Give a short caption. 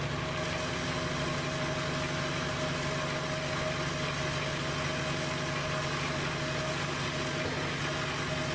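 Jet JWL-1236 variable-speed wood lathe running free with no wood mounted: a steady motor-and-drive hum with a few constant tones.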